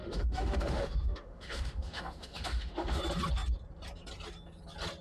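Excavator bucket scraping and breaking up concrete and rubble in several grinding bursts with heavy knocks, over the steady running of the excavator's engine.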